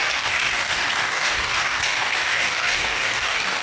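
Studio audience applauding, a dense, steady clapping.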